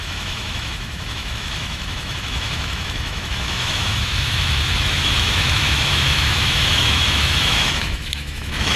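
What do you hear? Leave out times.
Open-cockpit gyroplane in flight: the engine and propeller drone under heavy wind buffeting on the microphone.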